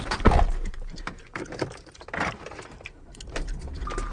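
A car door shuts with a thud about half a second in, followed by scattered light clicks and rattles. A low rumble comes in near the end.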